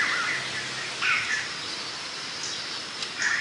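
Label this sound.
birds, water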